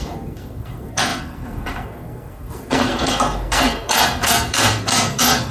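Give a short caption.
Sharp clicks and rattles as a drum seeder's wheel is fitted onto its axle and the fitting at the hub is turned by hand.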